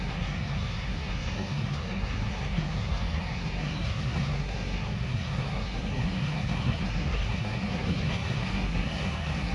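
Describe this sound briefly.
Heavy diesel farm machinery running with a steady drone.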